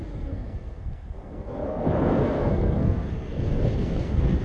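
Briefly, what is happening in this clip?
Wind rushing over the microphone of a pole-mounted camera on a tandem paraglider in flight.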